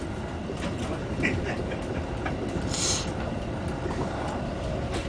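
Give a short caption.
Electric train running along the track, heard from inside the front car.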